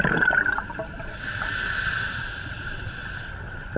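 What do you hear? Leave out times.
Scuba diver breathing through a regulator underwater: short hissing inhales alternate with longer stretches of bubbling exhaust, a few slow breaths over the whole stretch, with a steady high tone underneath.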